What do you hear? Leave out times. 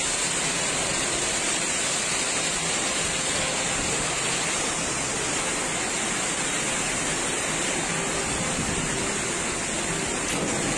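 Typhoon-force wind and heavy rain lashing trees.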